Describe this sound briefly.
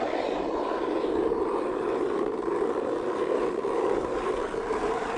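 Ice auger driven by a power drill, boring through lake ice with a steady motor whine.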